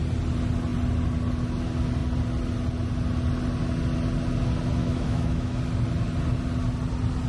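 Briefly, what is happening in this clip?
Piper PA-28-160 Cherokee's four-cylinder Lycoming O-320 engine and propeller droning steadily in cruise, heard from inside the cabin.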